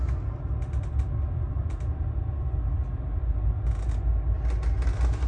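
Inside a moving passenger train carriage: a steady low rumble from the running train, with light creaks and clicks from the carriage at several moments.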